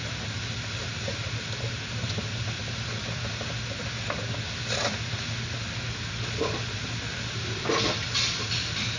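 Steady low hum and even hiss, with a handful of light clicks and clinks scattered through the second half, the loudest a little past the middle and near the end.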